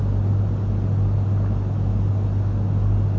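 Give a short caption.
A steady low hum with a rumble beneath it, even in level throughout.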